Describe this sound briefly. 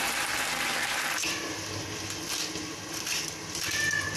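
Chicken pieces sizzling and frying in a nonstick pan while a silicone spatula stirs and scrapes them.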